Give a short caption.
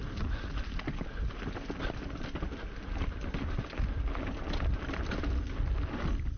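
A vehicle on the move, its engine running steadily under a heavy low rumble, with scattered short knocks and rattles.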